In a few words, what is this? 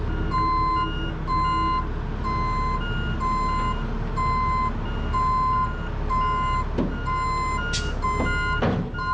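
reversing alarm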